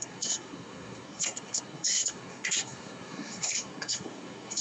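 Heavy 300 g cardstock being handled and fitted together by hand: a scattered series of short, crisp paper rustles and light taps as the pieces are pressed into the corners of the box.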